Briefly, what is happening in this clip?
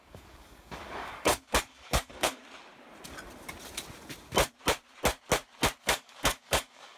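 Glock pistol fired in rapid strings of two to ten shots, about three dozen in all.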